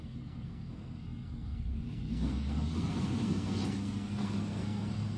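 A motor vehicle's engine running steadily with a low hum, getting louder about two seconds in.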